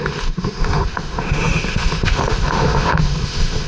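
Irregular knocks, scrapes and rustles of snow and ski gear against a body-worn camera as a fallen skier moves about in the snow, with the sharpest knock about three seconds in.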